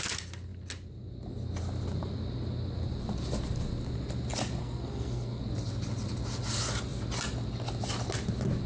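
Hands handling cardboard retail packaging: a burst of rustling and sliding at the start, then scattered light taps and knocks as a small box and a power adapter with its cable are lifted out. The loudest is a single thump about eight seconds in, over a low steady hum.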